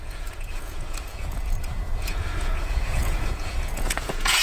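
A pike being hauled in by hand through an ice-fishing hole: a low rumble and faint ticks of line handling. Near the end comes a short splash as the fish comes up through the water in the hole.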